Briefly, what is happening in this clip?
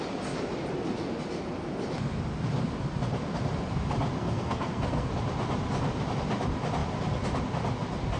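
Nagoya Municipal Subway Higashiyama Line train running on the above-ground track, wheels clacking over the rails.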